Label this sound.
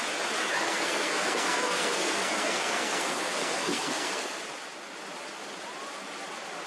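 wind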